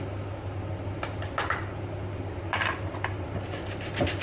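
Metal flour sifter tapping and clinking against a plastic mixing bowl as flour is sieved: a handful of separate dry taps, over a steady low hum.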